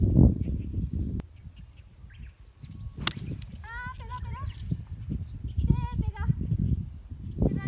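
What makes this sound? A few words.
golf shot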